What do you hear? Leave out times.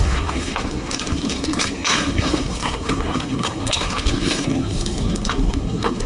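A hand sloshing in water in a plastic bucket with small fish: irregular small splashes and drips, with a faint steady hum underneath.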